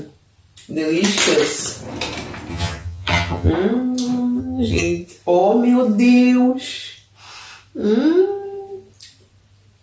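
Metal cutlery clinking as a fork is taken from a kitchen drawer, with a single sharp knock about three seconds in as the plate of cake is handled, over a woman's wordless 'mmm' voice sounds.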